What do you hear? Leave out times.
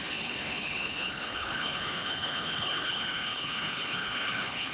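Truck-mounted hot water extraction machine's vacuum whining and rushing through the hose and rotary carpet cleaning tool as it extracts from carpet.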